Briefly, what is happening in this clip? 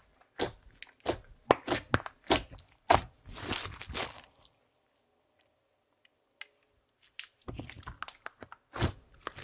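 Hands squeezing and stretching a large mass of glittery clear slime mixed with makeup: sticky squishing with dense runs of quick crackling clicks and pops. The handling comes in three spells.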